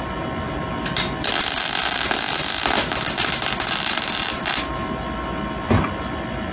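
Wire-feed welder arc crackling for about three seconds after a brief first strike, butt-welding a 5/16 bolt onto a snapped steel tensioner rod. A light knock follows near the end.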